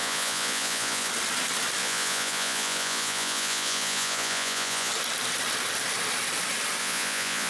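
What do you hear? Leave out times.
Toy trains running on three-rail O-gauge metal track: a steady rushing rattle of wheels and motors on the rails.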